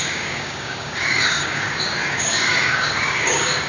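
Birds calling over and over, short rough calls about two a second, with a low steady hum underneath.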